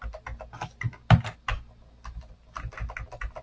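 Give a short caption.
Computer keyboard typing: keys clicking in short, irregular runs.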